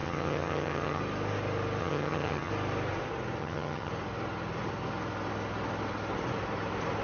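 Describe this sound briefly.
Predator 212cc single-cylinder four-stroke engine running with a generator-style muffler. Its speed is changed several times.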